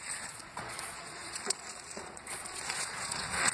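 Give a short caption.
Irregular crunching and scuffing of footsteps on a gritty, debris-strewn floor, with faint crackles.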